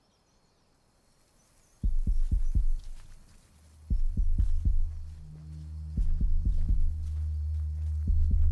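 Low, heartbeat-like thumps over a deep drone, starting suddenly a little over one and a half seconds in and coming in quick clusters, with a steady low tone joining from about five and a half seconds in: a pulsing tension score.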